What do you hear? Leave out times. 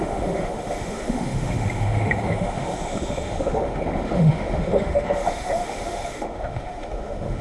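Scuba regulator breathing heard underwater.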